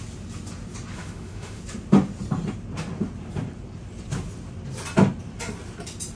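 Tableware clatter at a noodle counter: two sharp knocks about three seconds apart, with lighter clicks between them, over a steady background hum.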